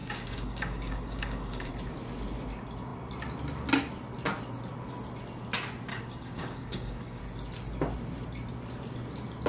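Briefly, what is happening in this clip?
The small metal charm on a cat's collar jingling in short bursts of high ringing as the cat moves, among scattered light clicks and taps of the cat on a wooden box. A steady low hum runs underneath.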